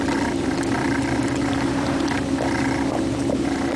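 Basset hound snuffling and licking at the carpet around its food, heard as scattered small wet clicks and snaps over a steady low hum.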